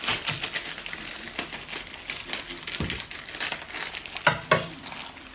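Plastic bag of dried pinto beans crinkling as it is handled, with many small crackly clicks and two sharper knocks about four seconds in.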